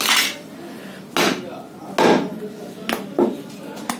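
Butcher's cleaver chopping mutton on a round wooden log block: six sharp strikes at uneven intervals, the first the loudest.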